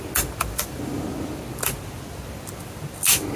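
Masking tape being handled and pressed onto a guitar fingerboard: a few faint, short crackles and clicks, the loudest near the end, otherwise near silence.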